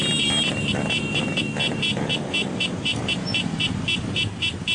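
Many small motorcycles running together in a motorcade, with a horn beeping rapidly and evenly, about four beeps a second, after one longer blast at the start.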